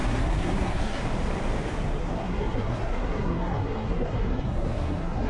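City street traffic at an intersection: cars driving past in a steady rumble, with wind buffeting the microphone.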